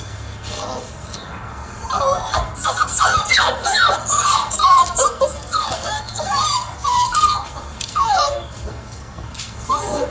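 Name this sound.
puppy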